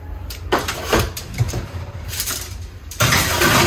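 An oven door being opened and a metal sheet pan with a wire rack being handled at it: a few light knocks, then a longer scraping rush near the end.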